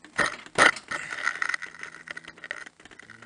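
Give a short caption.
Metal clinks, knocks and scrapes of hands and tools working a backhoe's hydraulic pump and its fittings, in irregular bursts.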